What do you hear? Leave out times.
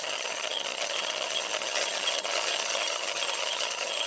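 Road bike rolling downhill: tyre and wind noise with the rattle of the handlebar-mounted gear, and a fast mechanical buzz of the kind a coasting freewheel makes.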